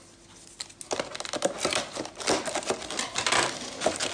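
Clear plastic packaging bag crinkling and rustling as hands open it, with a few sharp clicks and snaps. About the first second is nearly quiet before the handling starts.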